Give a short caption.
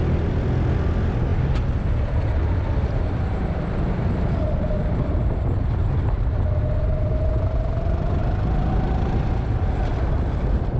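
Go-kart engine running hard on track, its pitch climbing and dropping several times as it accelerates and eases off, over a heavy low rumble.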